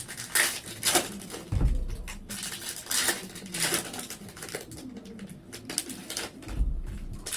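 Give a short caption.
Foil trading-card pack wrappers being torn open and crinkled, in repeated bursts of rustling, with the cards handled and set down on the table in soft thuds.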